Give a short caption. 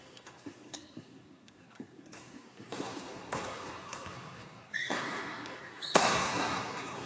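Badminton play in a large echoing sports hall.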